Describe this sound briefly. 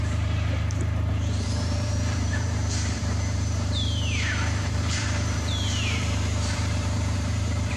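Steady low hum of an idling engine.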